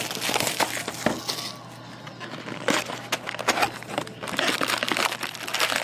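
Plastic shrink wrap crinkling and crackling as it is torn off a sealed cardboard box of trading cards, then foil card packs rustling as they are handled near the end.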